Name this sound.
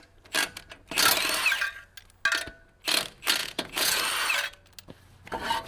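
impact wrench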